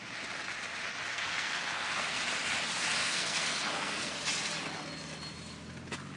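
A vehicle passing close by, its noise swelling over a few seconds and fading, followed from about four and a half seconds in by a low steady engine hum.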